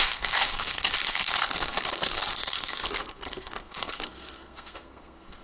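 Foil wrapper of a Pokémon Burning Shadows booster pack crinkling and tearing as it is ripped open. It is loudest in the first two and a half seconds, then fades to a few light rustles and clicks.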